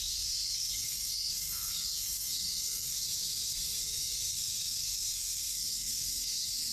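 Cicadas calling in a steady, high-pitched chorus, with a faint low rumble underneath.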